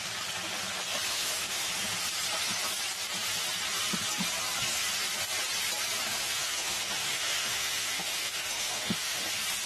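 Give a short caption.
Chopped brinjal, green tomatoes and green chillies sizzling loudly in hot oil in a steel karahi, stirred with a metal spatula that clicks against the pan now and then.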